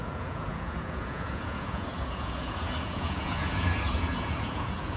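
Street traffic noise: a steady low rumble and hiss of a vehicle going by, swelling about three seconds in.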